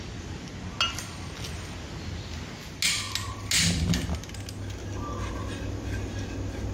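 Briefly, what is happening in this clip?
A few sharp clinks and clacks of kitchen utensils against a pan: one light click.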